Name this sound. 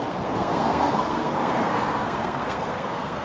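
traffic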